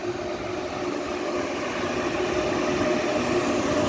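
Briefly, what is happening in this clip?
Frecciarossa high-speed electric train pulling into a station.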